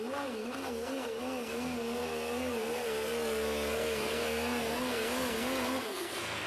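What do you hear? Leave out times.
Diesel pickup truck pulling a weight-transfer sled at full throttle.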